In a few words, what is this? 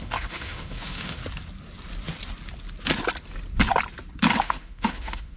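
water sloshing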